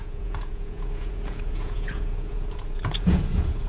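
A few sharp, scattered clicks of a computer mouse over a steady low hum.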